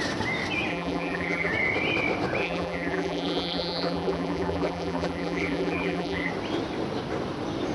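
Small birds chirping in short twittering runs, once in the first three seconds and again about five to six seconds in, over steady background noise.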